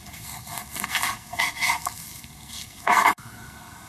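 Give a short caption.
Chef's knife slicing raw meat on a plastic cutting board.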